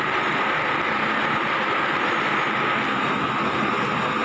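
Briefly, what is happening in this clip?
Truck engine running steadily at idle, a constant loud drone with a steady higher hum over it.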